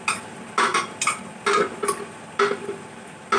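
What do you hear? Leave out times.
Metal spoon clinking and scraping against steel kitchen utensils: a long run of irregular clinks, some with a brief ring, over a steady low background hum.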